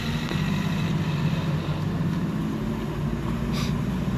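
Steady car engine and road noise heard from inside the cabin while driving, with one sharp click about half a second in.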